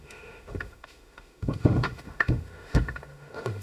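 Aluminium cylinder block and crankcase of a Honda CBR600RR engine being shifted and turned over on a wooden bench: several dull thumps and knocks with small clicks, spread irregularly over a few seconds.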